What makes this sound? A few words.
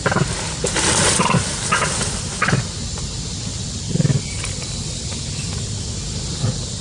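monkey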